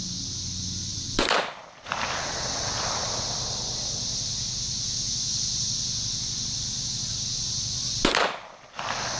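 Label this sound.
pistol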